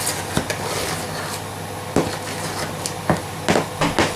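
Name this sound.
spoon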